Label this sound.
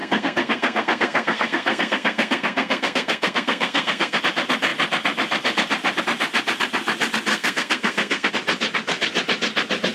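steam locomotive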